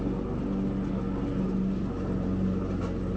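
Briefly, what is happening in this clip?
Cub Cadet zero-turn riding mower's engine running steadily at an even pitch while mowing.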